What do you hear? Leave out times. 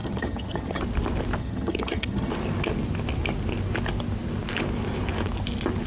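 Close-up crunching and chewing of a raw shredded vegetable salad of cabbage, carrot and pepper, many small crisp crunches one after another.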